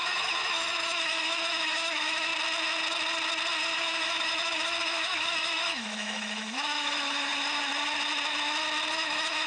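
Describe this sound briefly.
Traxxas Jato nitro RC truck's small two-stroke glow engine, heard close up from on board: it idles steadily.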